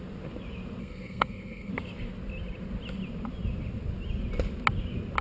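Low wind rumble on a helmet-mounted action camera's microphone as a bicycle rolls over cracked asphalt, with a sharp click about a second in and two more close together near the end.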